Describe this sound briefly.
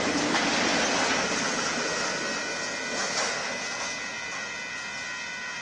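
Freight cars of a Union Pacific manifest train rolling past a grade crossing, with wheels clattering over the rail joints and some wheel squeal.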